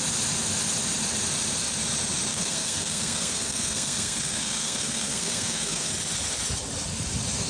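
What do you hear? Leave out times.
Steam locomotive 44871, an LMS Stanier Black Five built at Crewe in 1945, standing with its safety valves blowing off.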